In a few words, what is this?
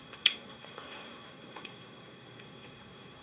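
handling noise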